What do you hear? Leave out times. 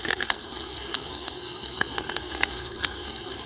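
Mountain bike coasting downhill on an asphalt lane: steady wind and tyre noise with frequent rattles and knocks as it rolls over bumps, heard from on the bike.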